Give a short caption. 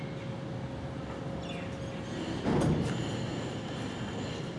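Steady, distant rumble of a jet airliner.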